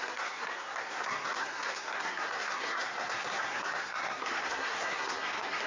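Audience applauding: many hands clapping at once, a dense and even run of claps.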